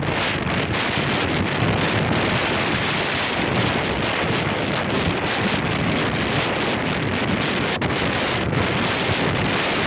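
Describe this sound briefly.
Loud, steady wind noise buffeting the microphone, with no distinct engine tone or voices standing out.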